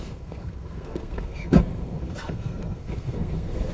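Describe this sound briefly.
Car driving slowly over a potholed, muddy road, heard inside the cabin: a steady low rumble of engine and tyres with scattered suspension knocks.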